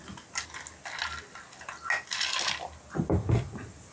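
A person taking a drink: small handling clicks, a short sip about two seconds in, and swallowing a little past three seconds.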